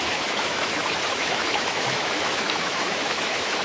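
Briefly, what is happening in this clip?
Shallow, rocky stream running steadily over stones.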